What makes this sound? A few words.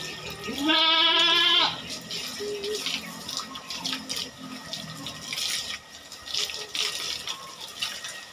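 goat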